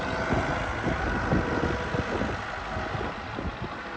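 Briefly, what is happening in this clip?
Kubota M9540 tractor's four-cylinder diesel engine working a front loader, its pitch rising and falling as the bucket digs into a sugar-beet pile and lifts.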